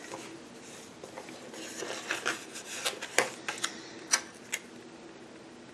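Paper planner sticker handled and pressed onto a paper planner page: soft paper rustles and a handful of sharp little clicks, starting about two seconds in and dying away about five seconds in.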